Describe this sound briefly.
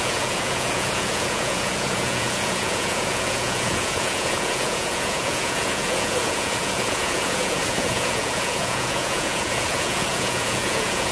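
Water jets from a fireboat's deck outlets spraying and splashing steadily onto the lake surface, with a low steady engine hum underneath.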